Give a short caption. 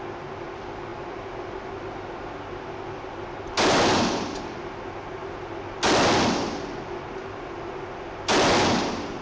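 Semi-automatic pistol firing single shots at an indoor range, each report ringing briefly in the enclosed lane. There are ten shots.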